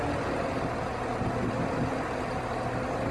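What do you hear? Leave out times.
Underfloor diesel engine of a Turbostar diesel multiple unit idling with a steady drone.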